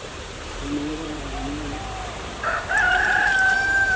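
A rooster crowing: one long call starting a little past halfway, its held note dipping slightly as it ends.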